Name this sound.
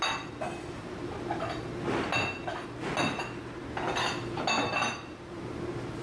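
dishes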